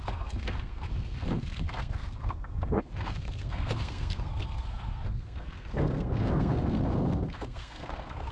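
Wind buffeting the microphone over choppy water splashing against the hull of a Hobie Lynx kayak, with a louder rush of noise about two-thirds of the way through.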